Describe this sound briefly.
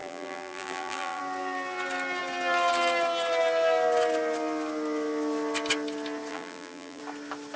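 Aircraft passing over.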